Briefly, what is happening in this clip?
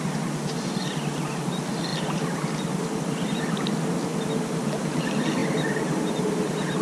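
Shoreline ambience: an even hiss of wind and lapping water, with faint scattered bird chirps and a few small clicks.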